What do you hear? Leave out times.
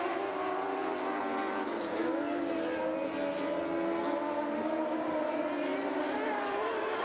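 A pack of motorcycle-engined dwarf race cars running laps together, their overlapping engine notes rising and falling in pitch as they accelerate down the straights and lift for the turns.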